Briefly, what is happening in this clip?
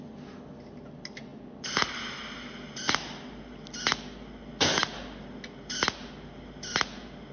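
Cold welding machine firing its pulsed arc from the tungsten electrode, spot by spot.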